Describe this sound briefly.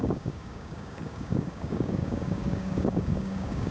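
Military vehicles driving over a rough dirt track: a steady low engine and road rumble, with a few sharp knocks and rattles as they jolt over bumps.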